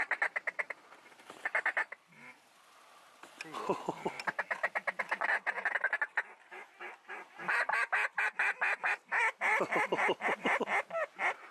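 Mallard duck call blown by a hunter to work circling mallards: several strings of rapid quacks and chatter, the longest and loudest about halfway through.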